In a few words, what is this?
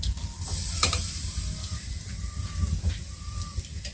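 chicken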